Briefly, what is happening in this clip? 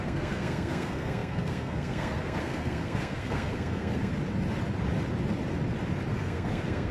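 Pakistan Railways passenger train running across a steel truss bridge: a loud, steady rumble of wheels on rail, with the clickety-clack of rail joints.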